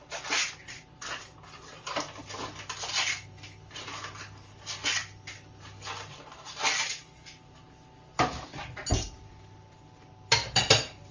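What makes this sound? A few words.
dishes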